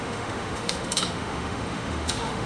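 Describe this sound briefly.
Close-up eating sounds as sea snails and fried seafood are handled and bitten by hand.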